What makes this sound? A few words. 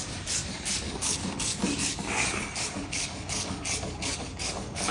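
rubbing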